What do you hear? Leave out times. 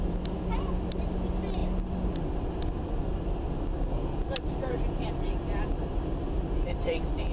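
Steady road and engine noise heard from inside a moving vehicle's cabin: a continuous low rumble with a droning hum that shifts pitch a few times, and scattered light clicks and rattles.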